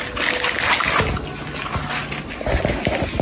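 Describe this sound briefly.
Miniature Schnauzer puppies' paws and claws scratching and pattering on mats and puppy pads as they play.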